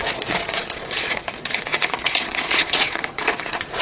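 The wrapper of a Care Bears surprise figure crinkling in irregular crackles as it is gripped and pulled at to tear it open; the wrapper is tough and hard to tear.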